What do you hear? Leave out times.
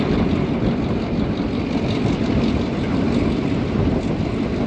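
EMD 567B V16 two-stroke Roots-blown diesel of a locomotive running under power, heard close up from atop the locomotive.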